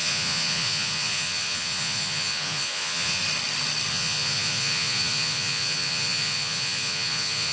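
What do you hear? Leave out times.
Electric angle grinder's disc grinding through a bus seat's floor-mounting bolt, running continuously under load; its pitch sags and recovers as the disc bites, with several brief dips.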